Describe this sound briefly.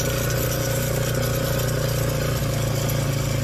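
Small farm vehicle's engine running steadily as it drives along.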